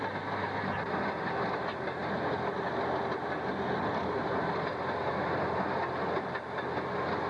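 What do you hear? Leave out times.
Railroad motor car running down the track at speed: a steady mix of its two-stroke engine and steel wheels rolling on the rails, heard from on board.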